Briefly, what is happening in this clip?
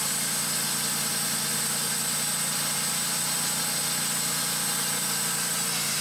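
Wood-Mizer LT15 Go portable bandsaw mill running steadily, its band blade sawing through a hemlock log.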